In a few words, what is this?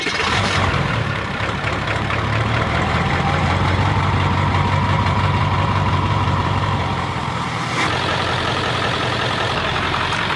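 truck engine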